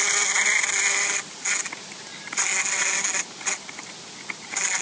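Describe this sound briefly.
Bumblebee buzzing inside the pouch of a lady's slipper orchid as it struggles to get out of the slippery flower.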